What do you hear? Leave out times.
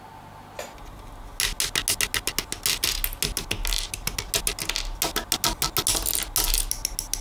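Hard plastic model-kit parts of a Flame Toys Optimus Prime G1 being handled and snapped together.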